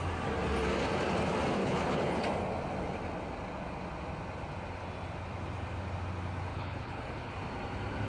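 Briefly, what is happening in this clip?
Heavy trucks climbing the mountain road pass close by an open truck-cab window.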